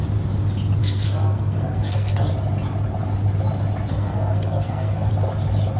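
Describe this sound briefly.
A person chewing and smacking while eating spicy raw-shrimp papaya salad with fresh vegetables, with scattered short wet clicks and crackles, over a steady low hum.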